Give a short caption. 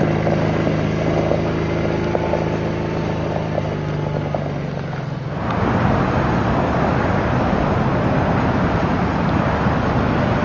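Vehicle engine running steadily at low speed.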